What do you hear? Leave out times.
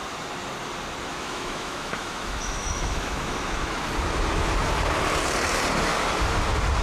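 City tram running through street traffic.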